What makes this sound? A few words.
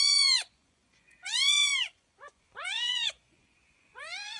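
pet animal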